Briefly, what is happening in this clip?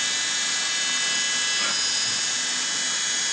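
UGINT PT 400S CNC machining center's high-speed spindle (rated 24,000 rpm) running a small end mill through a metal block: a steady high-pitched whine over a constant hiss.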